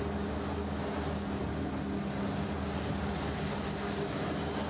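Goods truck's engine running at a steady cruise with road noise, heard from inside the cab: an unchanging low drone with a steady hum.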